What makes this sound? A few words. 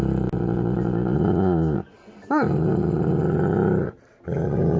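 dog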